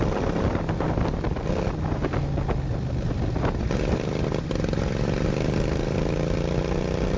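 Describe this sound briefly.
Racing lawn mower's engine running hard, recorded on board.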